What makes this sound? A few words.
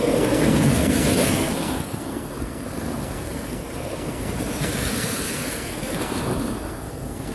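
sea waves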